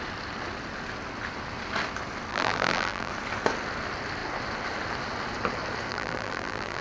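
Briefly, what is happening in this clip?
Chicken, pork and vegetables in sauce cooking in a frying pan, a steady sizzling hiss, with scattered clicks and scrapes from a wooden spatula stirring against the pan.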